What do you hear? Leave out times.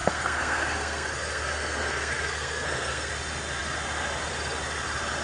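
Steady low drone of a vehicle engine running, with an even hiss over it.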